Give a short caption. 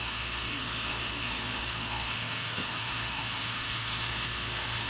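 Automated rearview-mirror assembly machine running amid steady factory machinery noise, with a few sharp mechanical clicks and knocks scattered through.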